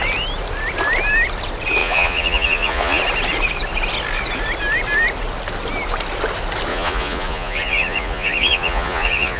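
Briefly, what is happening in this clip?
Songbirds chirping, many short twittering calls one after another over a faint steady background hiss.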